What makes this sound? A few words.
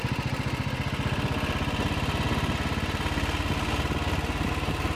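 motorcycle engine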